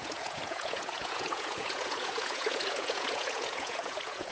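Shallow creek water running over rocks, a steady rush.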